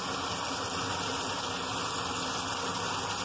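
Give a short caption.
A steady buzzing hum over a hiss.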